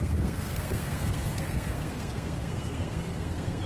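Motor scooter being ridden along a city street: its small engine running steadily under a dense rumble of road and traffic noise.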